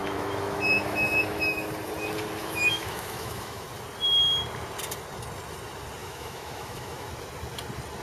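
1975 Cadillac Eldorado convertible's big V8 running as the car rolls slowly past at low speed. A few short high chirps sound about half a second in.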